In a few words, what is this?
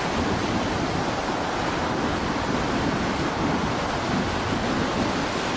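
wind and sea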